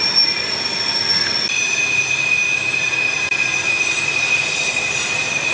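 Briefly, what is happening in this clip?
Steel wheels of a freight train's container cars squealing steadily against the rail on a tight curve, over the rumble of the cars rolling past.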